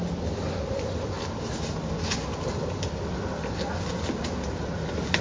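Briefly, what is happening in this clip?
Mule deer buck eating feed from a barrel.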